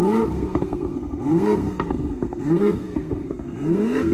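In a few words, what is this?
car exhaust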